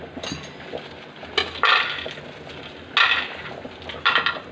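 Several short clinks and clatters of kitchen utensils and dishes being handled, the loudest about three seconds in.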